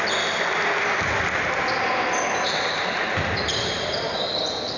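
Indoor basketball game: sneakers squeaking on the hardwood court in short high overlapping squeaks, a ball bouncing now and then, and players' and coaches' voices echoing in the gym.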